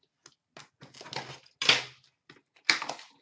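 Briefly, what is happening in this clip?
A hockey card box being handled.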